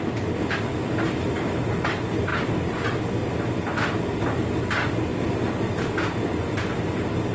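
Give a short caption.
Hotpoint Ultima S Line tumble dryer running a cottons cycle: a steady hum from the turning drum and fan.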